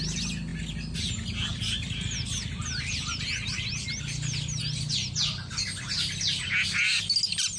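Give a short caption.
Long-tailed shrike singing in bursts of rapid, high chirping notes, with quieter stretches between, over a steady low hum.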